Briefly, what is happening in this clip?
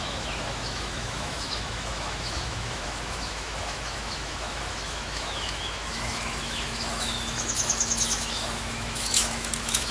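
Outdoor ambience with small birds chirping at intervals.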